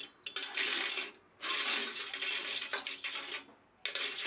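Small metal grill utensils clattering and scraping against the metal parts of a Cobb grill as they are packed into it, in three bouts.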